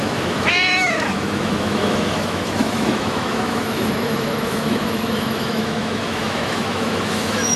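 A cat meows once, a short call rising and falling in pitch about half a second in, over a steady background hum.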